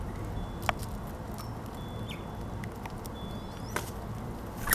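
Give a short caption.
House finch pecking seed at a plastic hopper feeder: scattered sharp clicks and taps of its beak on seed and tray.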